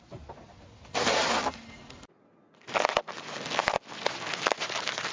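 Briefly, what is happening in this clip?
A car tyre rolling over and crushing wrapped food on asphalt.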